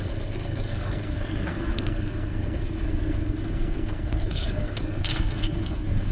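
Hangkai 6 hp two-stroke outboard motor idling steadily, with a few light clicks and rattles about four to five seconds in.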